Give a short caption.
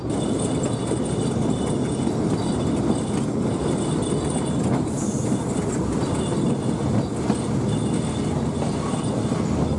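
Puffing Billy narrow-gauge steam train under way: a steady rumble and clatter of the wooden carriages running over the rails.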